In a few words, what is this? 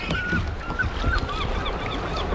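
bird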